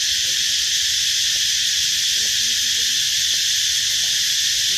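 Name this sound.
insects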